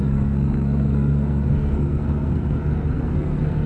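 Car engine and road noise heard inside the cabin while driving, a steady low drone whose engine note drops slightly about half a second in.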